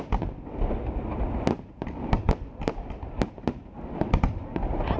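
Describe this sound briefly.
Aerial fireworks display.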